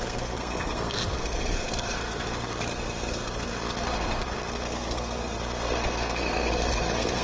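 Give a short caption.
Stihl MS 150 top-handle two-stroke chainsaw running at idle.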